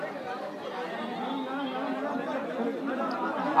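Crowd chatter: many people talking over one another at close range. A single voice comes in louder near the end.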